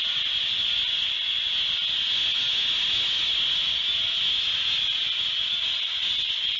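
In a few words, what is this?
steam locomotive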